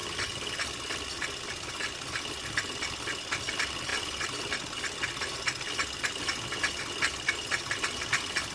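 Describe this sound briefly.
A film projector running.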